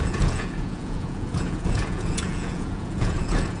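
Low, steady road and engine rumble inside the cabin of a moving work van, with a few faint rattles.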